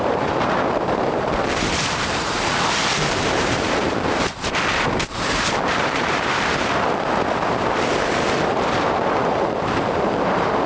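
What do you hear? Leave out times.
Wind rushing over the microphone of a camera riding on an electric bike at speed: a loud, steady rush that dips briefly a few times.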